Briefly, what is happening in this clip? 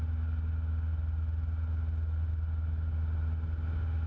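Cessna 172N's four-cylinder Lycoming engine and propeller droning steadily at constant power, with no change in pitch.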